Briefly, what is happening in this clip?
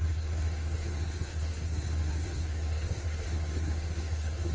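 Dodge Ram 1500 pickup's gasoline V8 idling steadily with the hood open.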